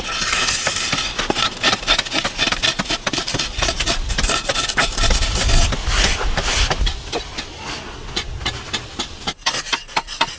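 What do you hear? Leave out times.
A metal blade scraping and cutting into hard-packed clay. It starts as a steady rasping scrape.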